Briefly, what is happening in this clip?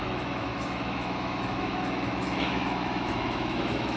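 Farm machinery engines running steadily at a crop-sprayer demonstration: the tractors and self-propelled sprayer on show.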